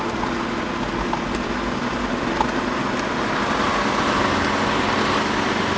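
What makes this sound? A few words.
car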